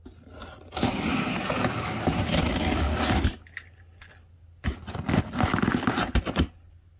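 Cardboard shipping box being opened: two bouts of tape tearing and cardboard scraping, the first about two and a half seconds long starting about half a second in, the second shorter and full of sharp crackles.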